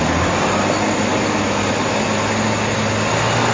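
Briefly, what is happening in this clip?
Mercedes-Benz Unimog 1300's diesel engine running under load as the truck crawls over a steep, rutted off-road track.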